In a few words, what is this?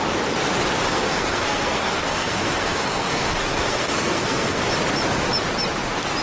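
ocean waves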